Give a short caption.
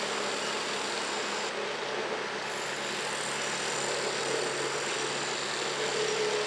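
Komatsu PC210LC hydraulic crawler excavator's diesel engine running steadily under load as the machine digs and dumps gravel.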